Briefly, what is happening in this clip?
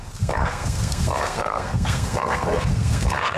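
Wild boar squealing again and again while hunting dogs hold it, mixed with dogs barking.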